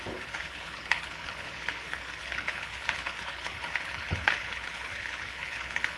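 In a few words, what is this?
frying food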